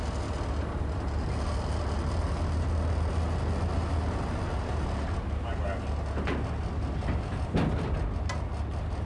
Ostende harbour, sea lock - Ostende, Fisherboats leaving lock
Fisherboats leaving the lock at Ostende harbour, vhf radio comms, engine noises etc. The hissing noise in the background is from a neighbouring dry dock where they were sandblasting another boat. Could well have done without that but you only get so many chances... Recorded with a bare Zoom H4n lying on a bollard.
Ostend, Belgium, September 2010